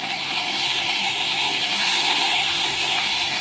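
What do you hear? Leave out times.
Sawmill band saw running steadily while timber slabs are ripped lengthwise through its blade; the hiss of the cut swells and fades over several passes.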